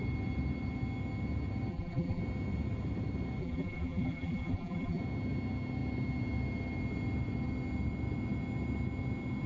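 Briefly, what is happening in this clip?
Helicopter engine and rotor noise heard from inside the cabin during the descent to land: a loud, steady drone with a steady high whine running through it.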